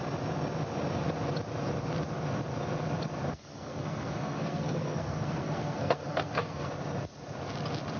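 Steady drone of a police patrol car's engine and road noise heard inside the cabin while driving at highway speed in a pursuit. The sound cuts out briefly twice, with a few faint clicks near the end.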